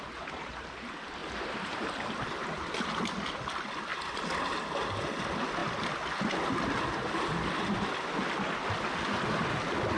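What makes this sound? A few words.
sea waves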